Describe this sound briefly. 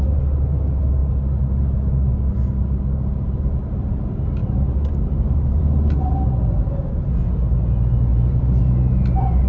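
Steady low rumble inside the cabin of a Škoda Octavia II while driving, from its 1.9 TDI four-cylinder turbodiesel engine and the tyres on the road.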